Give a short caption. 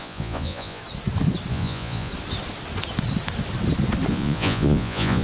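Footsteps on dry leaves and grass while walking over a mound.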